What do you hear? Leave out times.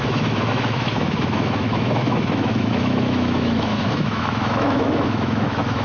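BMW R1200GS Adventure motorcycle's boxer-twin engine running at low, steady revs while riding a steep, loose, rocky trail.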